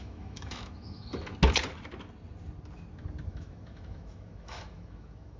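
Wooden hotel room door being unlatched and pushed open: one sharp clack of the latch a little under one and a half seconds in, with lighter clicks and knocks around it.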